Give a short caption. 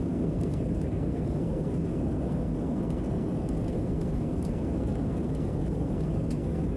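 Steady engine drone and rumble heard inside the cabin of an Airbus A319 on the ground, holding an even level with no rise in pitch.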